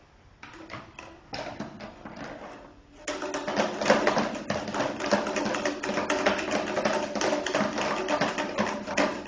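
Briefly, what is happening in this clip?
Rapid clatter of many small taps and clicks.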